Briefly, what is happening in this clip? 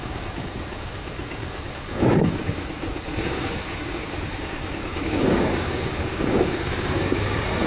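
Motorcycle engine running at low speed under steady wind noise on the helmet-mounted microphone, with scattered short thumps.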